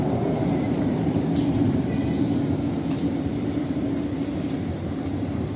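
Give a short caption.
Trolleybus running past on the street.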